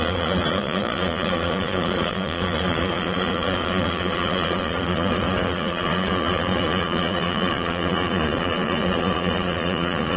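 Marine diesel engines of a container ship and its attending tugboat running with a steady low drone and hum.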